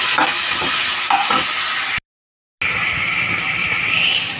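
Capsicum and tomato sizzling in a non-stick frying pan while a spatula stirs them, with a few sharp scrapes and taps of the spatula on the pan in the first half. The sound cuts out completely for about half a second just past the middle, then the steady sizzle goes on.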